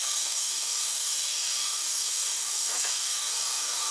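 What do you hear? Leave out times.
Round-bale wrapper running as it turns a rice-straw round bale and winds plastic film around it: a loud, steady hiss with a constant whine.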